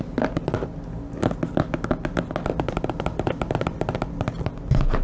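Packaging around a camera lens crinkling and crackling as it is handled and unwrapped: a rapid, irregular run of small crackles and clicks, a little louder about four and a half seconds in.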